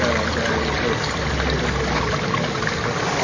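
Running water trickling and splashing steadily, like a small stream or waterfall.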